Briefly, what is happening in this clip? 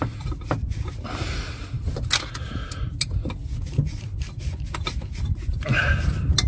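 A stuck rubber coolant hose being twisted and worked loose on its pipe stub by hand: rubber rubbing and scraping, with scattered light clicks and knocks of hands and fittings against the engine bay. The hose is coming free as it is wiggled.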